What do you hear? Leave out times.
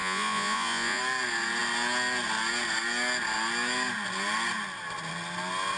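Modified mountain snowmobile's two-stroke engine running hard under the rider while climbing through powder. Its pitch rises and falls several times with the throttle.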